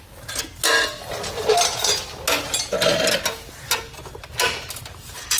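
Sharp metallic clicks and clinks as a spring puller hooks and pulls the steel exhaust springs off a Polaris RZR XP Turbo's muffler. The loudest click comes just after the start and another about a second in, with lighter ticks between.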